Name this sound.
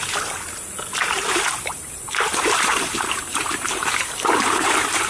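splashing water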